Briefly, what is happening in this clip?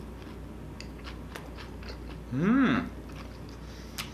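Close-miked biting and chewing of a Shake Shack Shack Stack burger, a cheeseburger topped with a deep-fried mushroom, with scattered short wet clicks and smacks.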